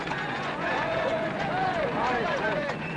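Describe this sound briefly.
Several people's voices talking and calling at once, overlapping.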